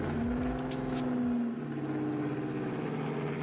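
Porsche 911's flat-six engine running steadily, its note shifting slightly about halfway through.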